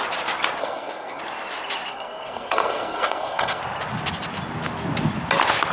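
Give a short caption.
Sharp pops of a tennis ball on racket strings and on a hard court: a few bounces before a serve.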